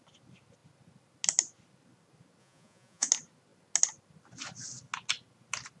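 Computer keyboard and mouse clicks: three separate clicks, then a quick run of keystrokes from about four and a half seconds in as a username is typed.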